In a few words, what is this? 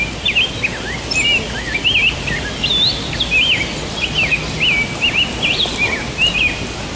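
bird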